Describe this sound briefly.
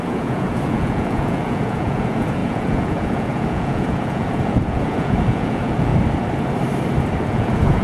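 Many ceiling fans running at once: a steady whir of spinning blades and moving air.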